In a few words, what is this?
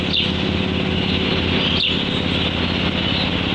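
bird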